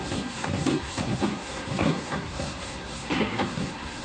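A wad of paper towel rubbing across a black vented PC case panel, wiping it clean in repeated short strokes of uneven pace.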